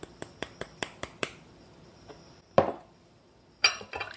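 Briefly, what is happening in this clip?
A wire balloon whisk whipping heavy cream and sugar in a glass bowl: rapid clicking and scraping of the wires against the glass. A few light taps come before it starts.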